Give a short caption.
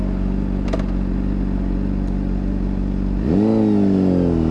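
2009 Honda CBR600RR's inline-four engine idling steadily.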